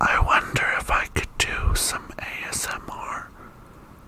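A person whispering a few short phrases, dying away near the end.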